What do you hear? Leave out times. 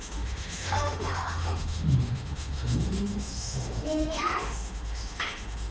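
Pencil scratching on paper in short scribbling strokes as part of a drawing is coloured in, with scattered clicks and knocks of things handled on a desk.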